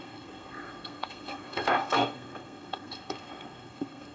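Spatula stirring melted chocolate into an egg-yolk mixture in a glass bowl: soft scraping with light ticks, and two sharp knocks against the bowl about one and a half seconds in, a third of a second apart.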